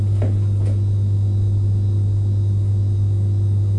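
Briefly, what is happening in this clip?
A steady low electrical hum.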